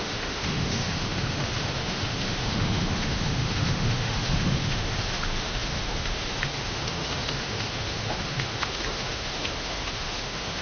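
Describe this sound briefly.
Steady rain falling, with scattered individual drops ticking through it.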